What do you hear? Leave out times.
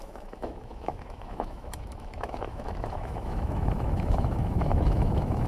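Mountain bike rolling over a rough, rocky trail: steady tyre and rattle noise with many small knocks, and wind on the microphone.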